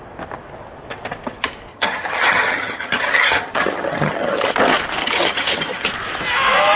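Skateboard rolling on concrete with a run of clacks and knocks from the board and trucks hitting the ground, the loudest a sharp crack about three and a half seconds in. Near the end a drawn-out, wavering pitched cry comes in.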